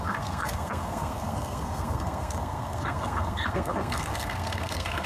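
Domestic ducks giving short, scattered quacks while dabbling at water from a garden hose, their bills making quick wet clicks.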